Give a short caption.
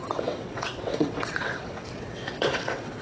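Biting and chewing a wet clay pot: sharp crunches as pieces of fired clay snap off between the teeth, with chewing in between.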